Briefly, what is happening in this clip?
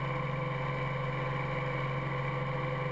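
Helicopter engine and rotor running steadily at flight power as the helicopter lifts off and flies, a constant even hum with a few fixed tones.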